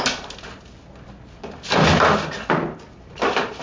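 Bumps and clatter of a man moving hurriedly about a room and dropping into a wheelchair. The loudest clatter comes about two seconds in, followed by a few smaller knocks.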